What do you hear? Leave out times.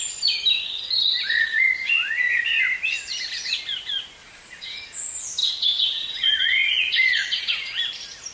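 Several birds chirping and twittering at once, in spells with short lulls between them.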